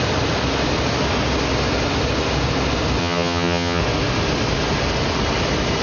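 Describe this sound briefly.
Piper Super Cub's engine and propeller with rushing wind, heard inside the cockpit on a landing approach.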